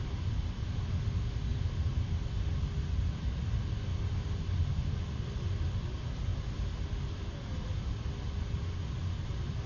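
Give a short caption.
Wind buffeting the microphone.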